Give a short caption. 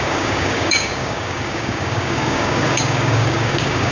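Light clinks and taps of a metal spoon and wooden spatula against a wok as fried fish pieces are laid into thick sauce: about six short, sharp clinks spread out over a faint low steady hum.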